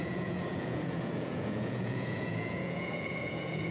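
Electric motor and propeller of a half-scale RC Fokker Dr.1 triplane in flight: a steady whine with a low hum beneath, rising a little in pitch about halfway through.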